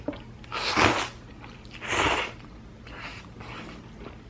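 Two loud slurps of spicy instant noodles being sucked into the mouth, about a second apart, with faint chewing between.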